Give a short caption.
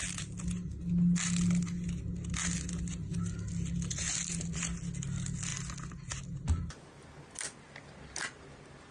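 Hands squeezing, pressing and poking glossy slime.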